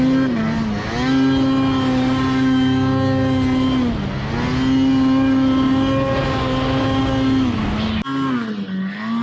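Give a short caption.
Ski-Doo Summit snowmobile's two-stroke engine running hard at high revs through deep powder. It holds a steady high pitch for long stretches.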